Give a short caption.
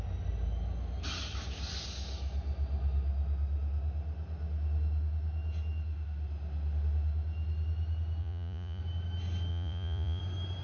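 BNSF diesel freight locomotives and train rolling past close by, with a steady deep engine rumble and the run of wheels on rail.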